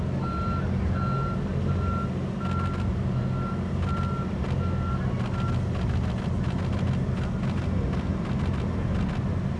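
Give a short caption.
A vehicle's reversing alarm beeping at an even pace over a steady low engine hum.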